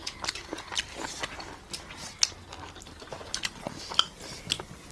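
People eating with their hands and chewing with their mouths open: a scatter of wet mouth clicks and smacks, with small taps on the metal plates. There is a short noisy burst near the end.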